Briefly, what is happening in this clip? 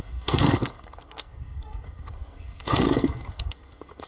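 Honda CR85's 85 cc two-stroke single being kick-started cold: it fires in six short bursts.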